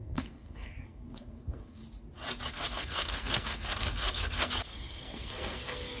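Wild-cherry branches being dragged out of a brush pile: a knock of wood on wood, then a couple of seconds of dense scraping and crackling as twigs and leaves rub and catch against the pile.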